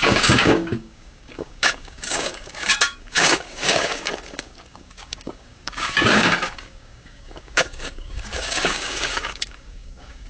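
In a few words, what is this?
shovel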